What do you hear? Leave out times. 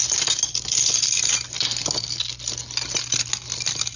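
Costume jewelry being handled and sorted by hand.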